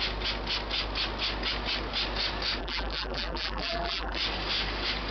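Hand trigger spray bottle squirted rapidly over and over, about four short hissing sprays a second, misting the bees on top of the hive to clear them off.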